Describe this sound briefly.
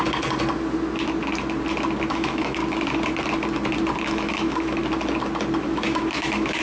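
Fast, continuous typing on an LCK75 custom mechanical keyboard with lubed and filmed C3 Kiwi tactile switches, lubed stabilizers and Drop MT3 keycaps.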